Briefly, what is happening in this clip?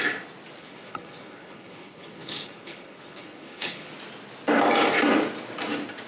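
Hard plastic parts of a Transformers Dark of the Moon Voyager Class Shockwave action figure clicking and scraping irregularly as hands fold the front wheels down and press the fender tabs into their holes.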